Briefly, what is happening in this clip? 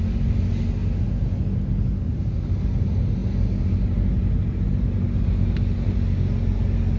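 Car engine droning steadily, heard from inside the cabin while driving.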